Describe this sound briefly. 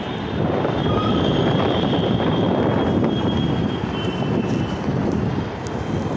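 Loud wind rushing over the microphone of a moving electric bike, over the steady rumble of road traffic: lorries and auto-rickshaws close alongside.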